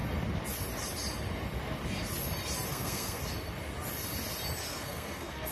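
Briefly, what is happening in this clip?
Train running on the rails, heard from aboard: a steady rumble of wheels on track.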